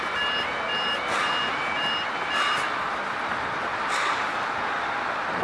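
Railway level crossing audible warning alarm sounding a rapid, evenly repeating high beep while the barriers lower, falling silent about two and a half seconds in once they are down. Several gusts of wind buffet the microphone.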